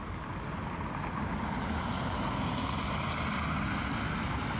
Sound effects > Vehicles
A car passing by from distance near insinnöörinkatu 60 road, Hervanta aera. Recorded in November's afternoon with iphone 15 pro max. Road is wet.
tampere, vehicle, rain